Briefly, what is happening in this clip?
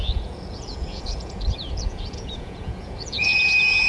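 Birds chirping over a low rumble.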